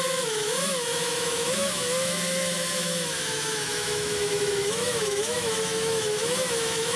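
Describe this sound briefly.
Electric motors of a small FPV drone whining, with a pitch that rises and falls over and over with the throttle.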